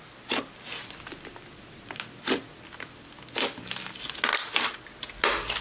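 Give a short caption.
Soft clay slime, made of white glue, foaming hand wash, lotion and Daiso clay, being pressed and poked with the fingers.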